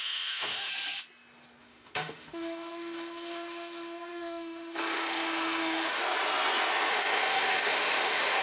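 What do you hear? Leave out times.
A few sharp clicks as sheet steel is center-punched.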